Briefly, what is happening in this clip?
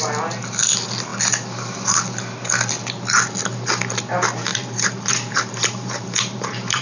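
Potato chips being bitten, crunched and chewed close to the microphone, with crisp clicks and crackles throughout.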